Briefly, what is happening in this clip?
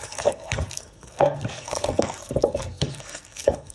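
Hands tossing and rubbing raw chicken breasts in a plastic bowl, coating them in ground black pepper: irregular wet slaps and squelches of meat.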